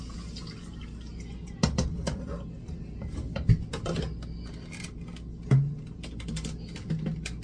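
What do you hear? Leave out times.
Wooden spoon tapping and scraping against a metal mesh sieve and the rim of a pot, pressing blended vegetable pulp to strain out the juice, with juice dripping through the sieve.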